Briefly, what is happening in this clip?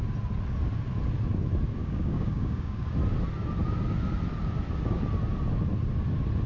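Hang glider in flight on a landing approach: strong wind rushing over the microphone, with a thin whistling tone that rises slightly and falls back.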